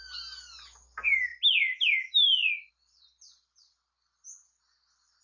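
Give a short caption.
Green-winged saltator singing.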